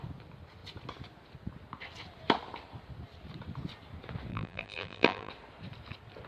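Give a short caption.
Tennis racket striking the ball on forehand drives.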